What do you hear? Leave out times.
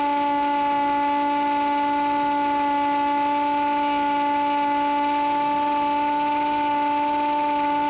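Electric motor and propeller of an Easy Hawk model plane running steadily in flight, heard from onboard: an even, unwavering whine.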